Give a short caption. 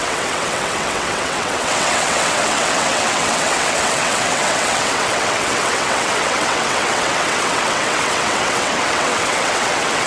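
Steady rush of a mountain river, the Hinterrhein, running over rocks.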